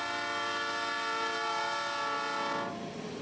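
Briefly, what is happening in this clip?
EMD G26CW diesel locomotive sounding its Nathan P3 multi-chime air horn.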